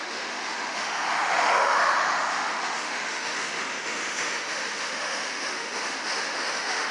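Freight train of covered hopper cars rolling past, with a steady rumble and clatter of steel wheels on the rails. It swells louder about one and a half seconds in, then eases.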